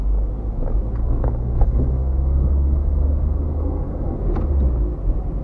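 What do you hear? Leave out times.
Car engine and road noise heard from inside the cabin.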